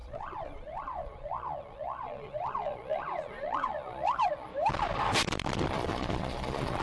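Ambulance siren sweeping rapidly up and down, nearly two cycles a second. About four and a half seconds in, a sudden loud crash of impact and crunching noise as a car collides, lasting a couple of seconds.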